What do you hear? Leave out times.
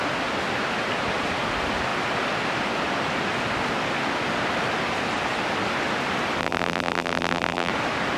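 Steady rush of flowing water, an even hiss that does not change.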